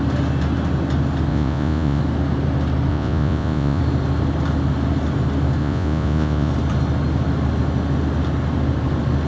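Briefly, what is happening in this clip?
Diesel engine of a DR-220 rotary drilling rig running steadily with a constant low hum while its retractable crawler chassis is hydraulically extended to widen the track stance.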